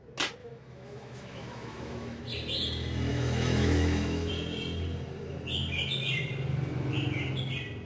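A switch clicks once, then recorded bird calls come through horn speakers driven by a small bird-trapping amplifier: three short runs of chirps over a low hum.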